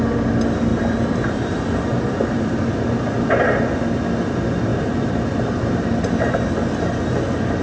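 KATO MR-350R rough terrain crane's diesel engine running steadily, heard from inside the operator's cab. A few faint clicks and a brief louder patch about halfway through sit over the drone.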